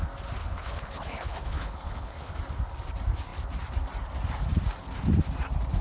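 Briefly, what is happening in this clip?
Wind buffeting an outdoor microphone as a low, uneven rumble.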